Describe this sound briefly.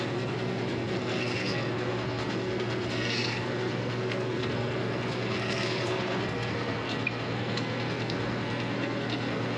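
Frick sawmill running with a steady, even mechanical drone and hum while the saw is not cutting.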